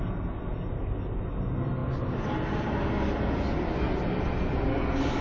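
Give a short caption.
A steady, deep rumbling drone.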